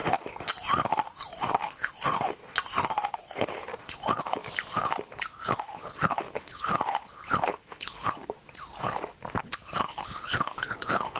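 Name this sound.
candy crunching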